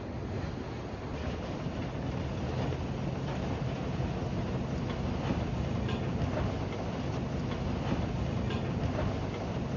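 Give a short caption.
Industrial car shredder running just after taking in a whole pickup truck: a dense, continuous metallic clatter with many sharp knocks as the shredded metal is pounded and thrown about inside.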